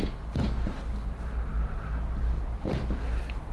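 Foot joints giving a few short, sharp clicks as the foot is pulled and adjusted by hand. The strongest comes just under half a second in and another about two and a half seconds in, over a steady low hum. The joint has been through trauma, so it gives no loud pop.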